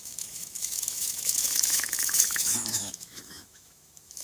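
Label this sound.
swan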